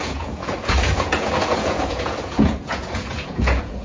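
Paper and plastic shopping bags rustling as they are carried into a small room, with a sharp knock about two and a half seconds in and a softer one near the end, as of the bags or a hand bumping the door.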